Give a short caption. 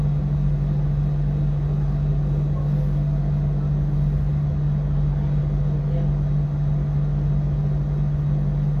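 Steady low hum at a constant pitch.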